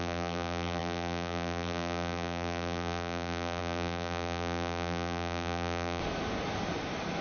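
Jet airliner engines running steadily: an even rushing noise with a constant high whine, holding the same level throughout.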